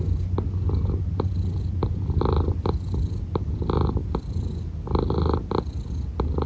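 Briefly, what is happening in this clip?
Tabby cat purring steadily in close-up, the purr swelling and easing in a slow rhythm.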